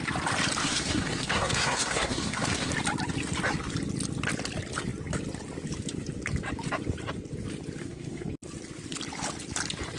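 Shallow pond water splashing and trickling as people wade through it, with short scattered splashes over a steady low rumble.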